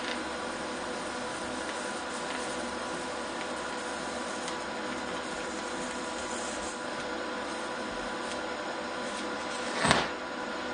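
TIG welding on 3/16-inch steel plate with a small 140 welder rated only for 1/8-inch plate, running too cold: a steady electrical hum and hiss. There is one sharp crack about ten seconds in.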